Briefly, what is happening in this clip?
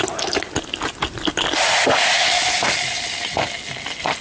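Close-miked ASMR chewing of creamy Alfredo spaghetti: wet mouth sounds and many small clicks.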